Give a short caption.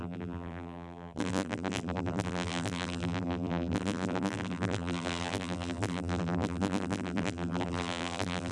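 Aerial firework shells going off in a dense barrage.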